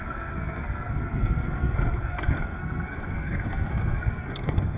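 ENGWE Engine X electric bike's 250 W motor whining steadily under throttle while climbing a hill, over a heavy rumble of wind on the microphone.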